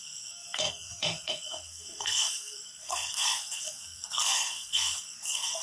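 Raw potato sticks dropped by hand into a pot of water, a few at a time, splashing repeatedly. A few sharp knocks against the pot about a second in.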